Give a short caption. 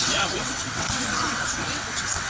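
A volleyball being hit by hand during a rally.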